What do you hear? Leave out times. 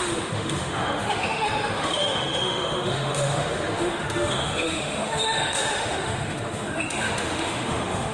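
Badminton rally in a large sports hall.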